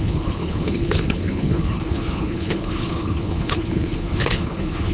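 A llama tearing and chewing lettuce leaves from a bucket, the leaves crackling in a few short sharp snaps, over the steady hum of an idling car.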